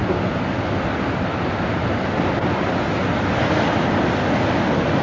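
Steady rushing noise of wind on the microphone mixed with the sea, heard from the open deck of a moving cruise ship.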